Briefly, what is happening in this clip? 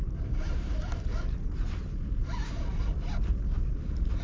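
Wind buffeting the microphone, a dense low rumble, with scattered short scratchy sounds over it.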